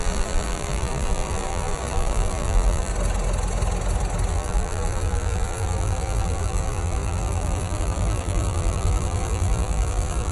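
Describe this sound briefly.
Turbo-diesel engine from a Ram truck, running steadily at idle on a run stand.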